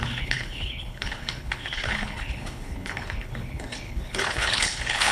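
Light, irregular clicks and taps of small objects being handled, growing busier and louder near the end.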